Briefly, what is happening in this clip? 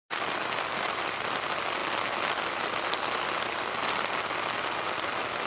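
Heavy rain falling on a river's surface, a dense, steady hiss.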